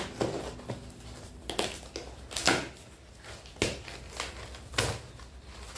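A knife slitting the packing tape on a cardboard shipping box, heard as a string of about nine short, sharp scrapes and rips over five seconds, as the box is cut open.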